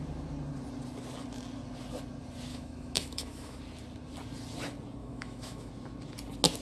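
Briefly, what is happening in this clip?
Paper towel rustling and crinkling as it is folded around a sandwich, with a few sharp taps against the counter. A steady low hum runs underneath.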